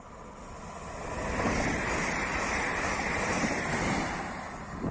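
Passenger train passing close at speed: the rush of wheels on the rails and moving air builds over the first couple of seconds, stays loudest for about two seconds as the cars go by, then fades. A brief thump near the end.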